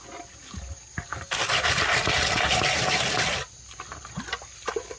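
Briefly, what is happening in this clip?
Water splashing and sloshing as metal pots and a plate are rinsed and scrubbed in a shallow stream, coming in bursts.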